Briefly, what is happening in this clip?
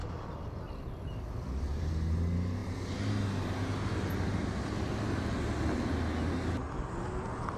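Road traffic: motor vehicle engines running close by, with a steady rushing noise.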